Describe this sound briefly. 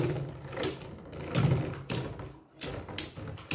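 Two Beyblade Burst spinning tops, Master Diabolos and Genesis, battling in a plastic Beyblade stadium: an irregular run of sharp clacks as the metal-and-plastic tops strike each other and the bowl wall while they spin.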